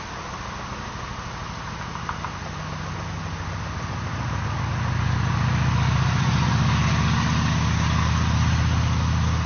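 A low motor hum grows louder from about three and a half seconds in, holds steady, then stops suddenly near the end, over a steady outdoor hiss.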